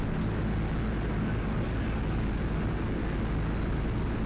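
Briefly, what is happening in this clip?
Steady drone of a C-47 Dakota's twin Pratt & Whitney R-1830 radial engines and propellers, heard from inside the cabin.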